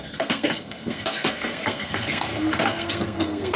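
Knives chopping on wooden butcher's blocks: sharp, irregular knocks, several a second.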